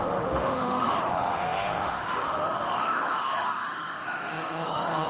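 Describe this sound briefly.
Several 50cc motocross bike engines revving over one another, pitch rising and falling as riders throttle up and ease off.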